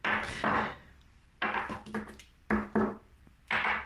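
A few short knocks and rustles of objects being handled and set down on a tabletop, about four in all, each starting sharply and dying away quickly.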